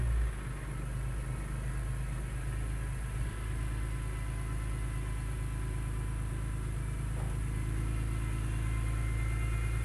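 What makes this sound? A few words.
car engine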